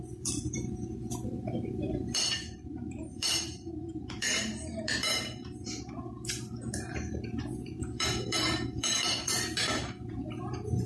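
Metal spoon and fork clinking and scraping against a glass plate while eating, with about a dozen sharp clinks spread unevenly through and several close together about eight seconds in. Chewing sounds come between the clinks.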